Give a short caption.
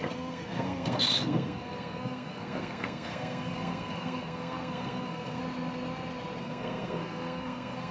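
Hyundai crawler excavator's diesel engine running steadily under load. Over it come bouts of rumbling soil and rock and sharp clanks as the bucket digs and dumps spoil into a dump truck.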